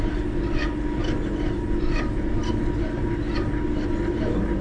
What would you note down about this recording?
wind turbine ... lavalier mics in a parabolic ...